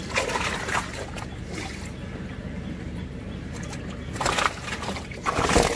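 Live fish thrashing in shallow water, splashing in several short bursts, the loudest about five and a half seconds in, over a steady low hum.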